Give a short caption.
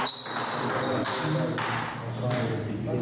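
Table tennis rally: the ball clicks off the paddles and bounces on the table again and again in an irregular stream of sharp ticks, with voices talking in the background.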